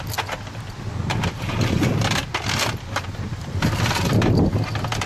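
Irregular metallic clicks and rattles of a belt-fed machine gun being loaded: cartridge belt links jangling and the feed mechanism being worked by hand, over a low rumble.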